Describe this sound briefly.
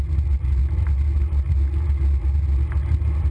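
Steady wind rumble buffeting a bicycle-mounted camera's microphone at riding speed.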